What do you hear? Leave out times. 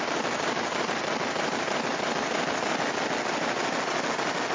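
Fiber laser engraving a steel Glock 19 pistol slide: a steady, very rapid crackle as the pulsed beam marks the metal.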